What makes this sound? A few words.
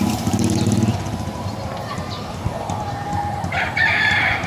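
rooster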